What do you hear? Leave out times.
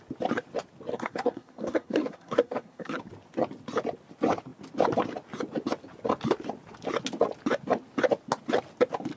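Mud pots bubbling.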